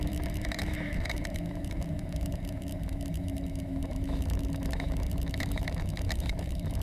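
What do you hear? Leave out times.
Wind buffeting the microphone of a camera riding along on a bicycle: a loud, steady rumble, with frequent small clicks and rattles from the child trailer rolling over the street.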